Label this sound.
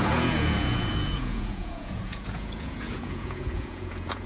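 car engine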